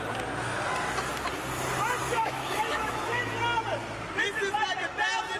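A heavy vehicle's engine running with a low steady drone, dying away about four seconds in, under the babble and calls of a crowd of people.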